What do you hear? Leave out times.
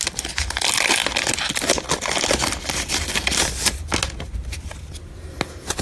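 A Pokémon booster pack's foil wrapper being torn open and crinkled by hand.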